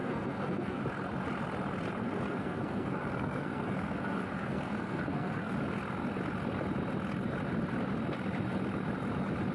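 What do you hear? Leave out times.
Brush Class 31 diesel locomotive's English Electric 12SVT V12 engine working hard under power, a loud steady drone with a high turbocharger whistle, heard close up from the coach window just behind it along with wind rush.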